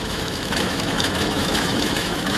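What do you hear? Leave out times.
Steady hiss of heavy rain and tyre spray on a wet highway, heard from inside a moving car.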